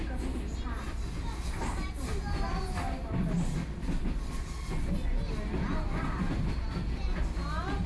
Keelung, Taiwan - On the train
Keelung City, Taiwan